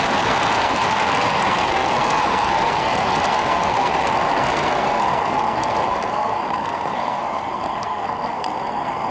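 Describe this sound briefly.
Wind rushing over an action camera's microphone on a road bike descending at speed, a loud, steady noise.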